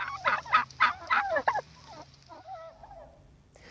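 Kandıra turkey toms in a flock gobbling: a quick run of loud warbling gobbles in the first two seconds, then fainter calls that die away.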